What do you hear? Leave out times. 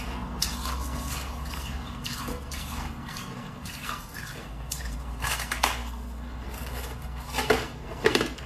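Chunks of freezer frost being bitten and chewed close to the microphone: irregular crisp crunching.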